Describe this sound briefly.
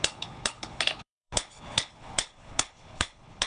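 Hand hammer striking a steel sickle blade, forged from a chainsaw bar, on a steel post anvil.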